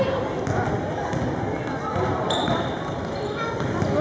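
A basketball dribbled on a hardwood gym floor, a run of bounces as a player brings the ball up the court, with voices in the background.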